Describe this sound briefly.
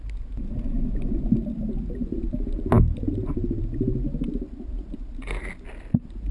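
Underwater sound picked up through a GoPro's housing: low rumbling and gurgling of water moving around the camera.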